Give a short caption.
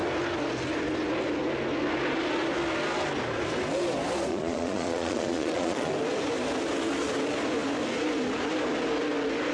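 A field of dirt late model race cars' V8 engines running hard together as they race around the dirt oval, a steady, dense drone with no single car standing out.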